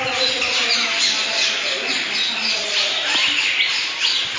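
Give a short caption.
A chorus of many small birds chirping at once: dense, overlapping quick chirps that sweep downward in pitch.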